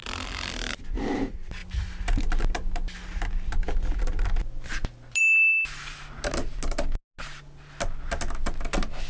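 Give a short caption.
Small magnetic balls clicking and scraping as slabs of them are pressed, slid and snapped together by hand, with many sharp clicks and rattles.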